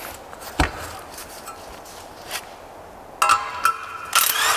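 Metal tools and engine parts clinking and knocking on a workbench during a small-engine strip-down: a knock about a second in, then a cluster of sharp metallic clicks and rings. Near the end a cordless impact driver spins up briefly on a 10 mm bolt.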